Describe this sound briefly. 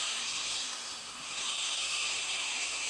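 Gas torch hissing in two long stretches, heating the bronze surface for patination.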